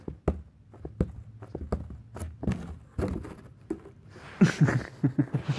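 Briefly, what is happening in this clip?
Cardboard box being knocked about and shaken over a carpeted floor: irregular thuds and scuffs.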